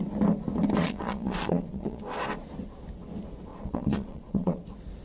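Yellow plastic screw lid being twisted onto a glass jar by hand: an irregular run of short scratchy scrapes and clicks as the lid rubs and turns on the jar's rim.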